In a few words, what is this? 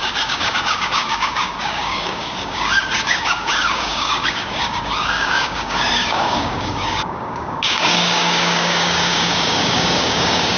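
tyre cleaning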